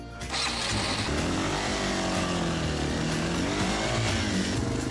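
Yamaha Serow's single-cylinder four-stroke engine running under way, coming in about half a second in with its pitch rising and falling as it revs through the ride.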